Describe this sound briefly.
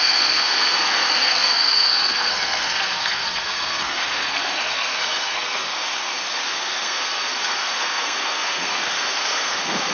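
SBB electric freight train approaching and passing close by.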